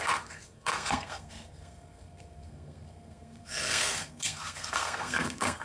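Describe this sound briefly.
Utility knife blade drawn through thin cardboard along a steel ruler.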